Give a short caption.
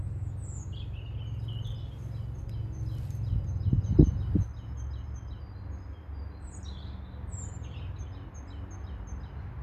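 Several small songbirds chirping and singing in short phrases throughout, over a steady low rumble.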